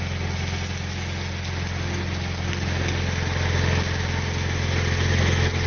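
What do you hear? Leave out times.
Electric arc welding on a steel fire-escape bracket: a steady sizzling hiss from the arc, over the even hum of an engine running steadily throughout.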